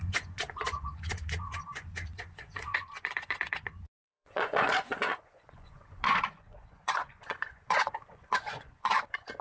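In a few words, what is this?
cooking utensils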